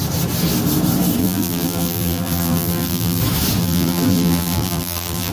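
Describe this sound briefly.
Stainless steel scrubber scouring the grill's side table in quick repeated strokes, under the steady low drone of a plane passing overhead.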